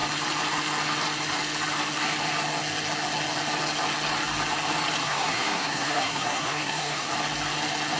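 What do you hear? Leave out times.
Countertop blender motor running steadily, mixing a thick, heavy flour-and-milk batter that takes a powerful blender to handle.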